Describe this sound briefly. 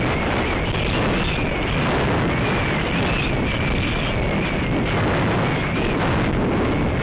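Wind buffeting a helmet-mounted camera's microphone during a fast mountain-bike descent: a loud, steady rush of noise with a thin, wavering high whistle running through it.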